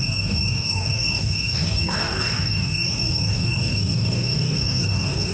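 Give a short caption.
Insects droning steadily at a high pitch, one unbroken two-toned chorus.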